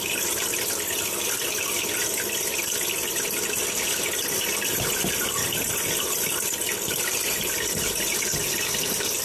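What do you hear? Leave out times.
Aquarium water bubbling and trickling steadily, played through a laptop's speakers.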